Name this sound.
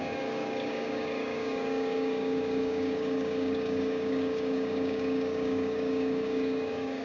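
motor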